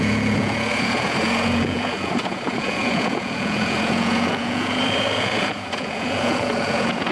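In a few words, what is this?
motorcycle engine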